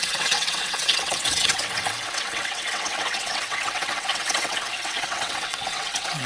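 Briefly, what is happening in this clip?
Kitchen tap running steadily into a stainless steel sink, the water splashing through and over a small glass coolant level gauge held under it to rinse out sludge.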